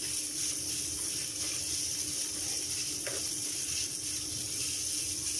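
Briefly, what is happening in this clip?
Minced pork sizzling as it is stir-fried with shallots and garlic in a non-stick frying pan, a wooden spatula scraping and knocking against the pan.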